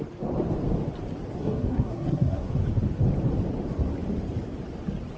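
Thunder rolling over steady rain: a low rumble swells about half a second in, peaks midway and slowly tails off.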